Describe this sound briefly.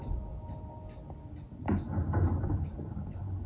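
Fireworks bursting and crackling, played through a television's speaker into a small room.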